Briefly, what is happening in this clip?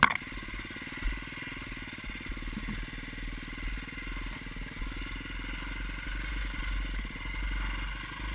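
Dirt bike engine running under changing throttle on a rough trail, with low rumble of buffeting on the bike-mounted microphone. Several sharp knocks from the bike jolting over bumps.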